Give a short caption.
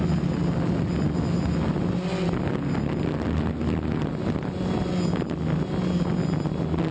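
Multirotor drone's electric motors and propellers buzzing steadily close to the camera it carries, the pitch wavering a little as the drone manoeuvres, with some wind rush on the microphone.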